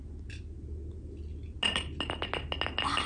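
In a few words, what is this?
thrown object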